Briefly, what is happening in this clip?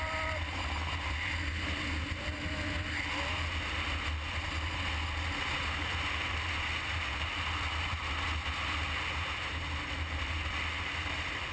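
Wind rushing over the microphone of a motorcycle-mounted camera at highway speed, a heavy steady rumble with the motorcycle's engine running beneath it. The wind eases for a while.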